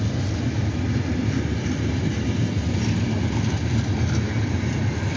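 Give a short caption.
A departing international passenger train's coaches rolling past behind a class 350 electric locomotive: a steady rumble of wheels on rail, with a few faint clicks.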